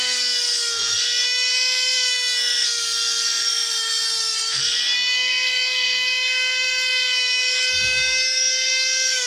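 Dremel rotary tool running at high speed with a steady high-pitched whine while cleaning up the freshly cut end of a parking brake cable. The pitch dips briefly twice, about half a second in and near the middle, and falls as the tool winds down at the end.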